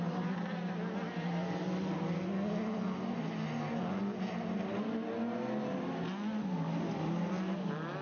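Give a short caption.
Several autocross buggies racing on a dirt track, their engines revving up and down through the gears. The overlapping engine notes rise and fall continuously.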